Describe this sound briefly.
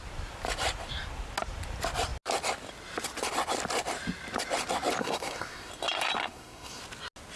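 A knife cutting cooked cow ears on a wooden chopping block.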